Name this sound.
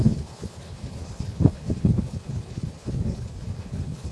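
wind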